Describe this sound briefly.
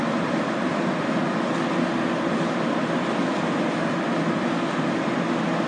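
Montreal metro Azur (MPM-10) train on rubber tyres running steadily between stations, heard from inside the car: an even rumble with a few held tones under it.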